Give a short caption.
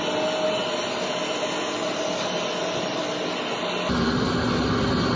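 A grinding machine running as a steel kingpin blank is ground under its guard: a steady mechanical hum with a held tone and a few sharp clicks.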